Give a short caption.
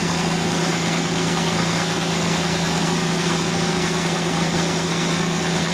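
Sawmill engine running steadily under a constant machine noise, its pitch holding level.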